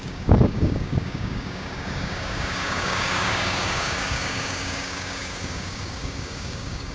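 Wind buffeting a phone's microphone while cycling: a steady low rumble with a heavy thump about half a second in, and a rushing hiss that swells and fades in the middle.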